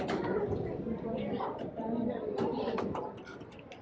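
Indistinct voices in a busy hall, mixed with the mechanical clicking and clatter of a model windmill's gears being turned.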